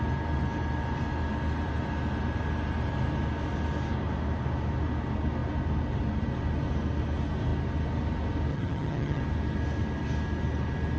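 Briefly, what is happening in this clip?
Jonsen SGP1000 deburring and edge-rounding machine running steadily as it processes an aluminum sheet part.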